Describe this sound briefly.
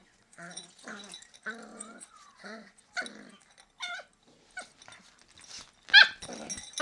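Adult beagle and beagle puppy play-fighting.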